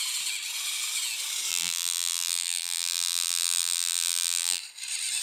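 Chef's Basics AA-battery handheld mini mixer's small motor whirring steadily as its whisk stirs pancake batter in a plastic cup, dipping briefly about four and a half seconds in. It sounds underpowered, kind of struggling in the batter.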